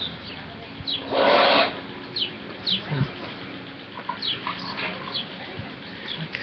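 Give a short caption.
Birds calling: scattered short falling chirps and whistles.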